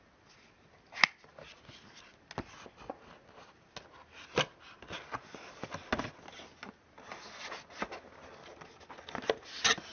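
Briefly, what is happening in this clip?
Hands handling stiff white cardboard packaging from an iPad mini box, the documentation sleeve and inner tray: irregular rubbing and scraping of card with several sharp taps and clicks, in bursts with short pauses between.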